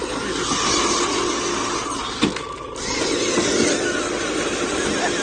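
Electric motor and gearbox of a radio-controlled rock crawler whining as it grinds up a steep rock face, with a single sharp knock a little under two and a half seconds in.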